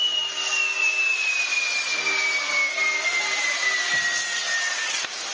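Castillo fireworks tower burning: a loud, steady hissing of pyrotechnics with one whistle that falls slowly and evenly in pitch for about five seconds, then cuts off near the end.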